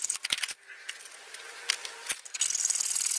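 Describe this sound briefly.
Hand-sawing steel plate held in a vise, played back sped up so the saw strokes blur into a high-pitched hiss, broken by knocks and short pauses.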